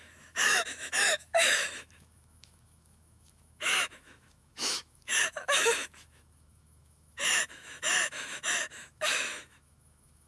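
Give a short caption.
A woman sobbing in sharp gasping breaths.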